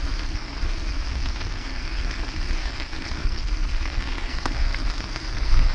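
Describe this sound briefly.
Steady rain falling, with gusty wind rumbling on the microphone.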